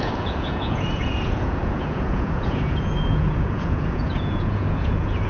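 Outdoor ambience: a steady low rumble, with a few short, high bird chirps scattered through it.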